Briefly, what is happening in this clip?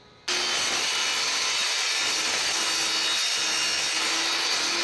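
Benchtop table saw running and ripping a thin wooden strip, a loud steady saw noise with a faint steady whine from the blade.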